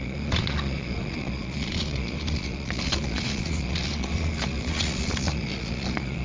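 Paper leaflets and thin white cardboard being handled: light rustles and a few sharp crinkles and clicks as a phone's quick start guide and box inserts are picked up and turned over. A steady high cricket chirr runs behind.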